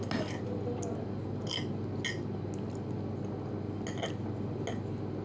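Metal fork clinking and scraping on a plate while twirling spaghetti: about half a dozen light, separate clinks over a steady low hum.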